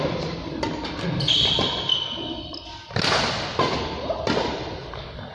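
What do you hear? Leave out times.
Badminton rackets striking a shuttlecock during a rally.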